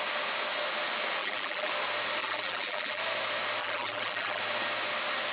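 Steady loud rushing noise of running machinery or ventilation; over it, from about a second in, yeast slurry splatters as it runs from a fermenter's bottom valve into a glass growler and onto the floor.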